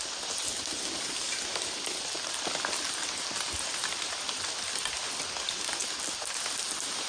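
Hands rubbing seasoning into the skin of a raw, stuffed goose: faint, sticky, wet crackles and small scattered clicks over a steady soft hiss.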